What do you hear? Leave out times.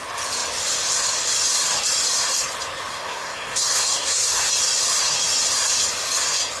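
Heat gun blowing hot air into a stainless steel bowl of roasting coffee beans.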